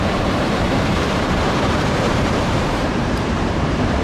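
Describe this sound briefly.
Atlantic surf washing steadily onto a sandy beach and around rocks.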